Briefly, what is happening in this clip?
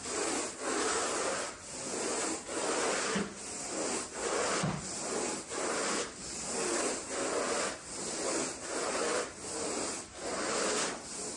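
Carpet rake dragged back and forth through carpet pile: a rhythmic scratchy rubbing, stroke after stroke, with a few dull knocks scattered among the strokes.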